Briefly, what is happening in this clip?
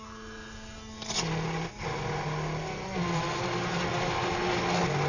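Handheld immersion blender running in the tall measuring cup, whizzing a thick avocado and yogurt mixture.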